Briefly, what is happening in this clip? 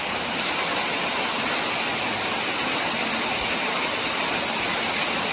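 Waterfall, a thin cascade dropping down a rock face and splashing onto rock, making a steady rushing hiss of falling water.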